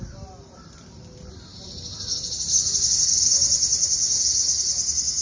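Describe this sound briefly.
Cicada calling.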